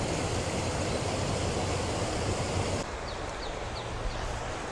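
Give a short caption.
Creek water pouring over a low concrete weir, a steady rushing noise.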